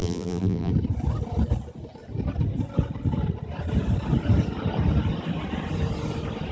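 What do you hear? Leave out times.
Wind buffeting a phone's microphone: an uneven, gusting low rumble that swells and dips throughout.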